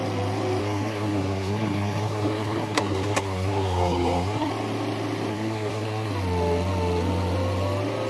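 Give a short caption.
Escorts Dig Mix II backhoe loader's engine running steadily while the backhoe arm works at digging out a tree, its pitch shifting a few times as the load changes. Short whining tones and a few sharp metallic clicks and knocks come through over it.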